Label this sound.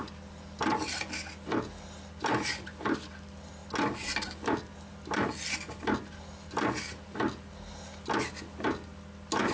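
branding iron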